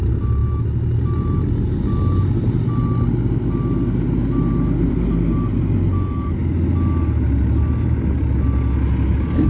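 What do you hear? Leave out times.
Cummins ISX diesel of a fully loaded International ProStar dump truck running as the truck maneuvers.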